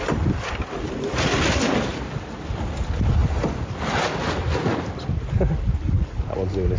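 Wind rumbling on the phone's microphone at the waterside, with louder rushing gusts about one and a half seconds in and again around four seconds. Faint voices are heard near the end.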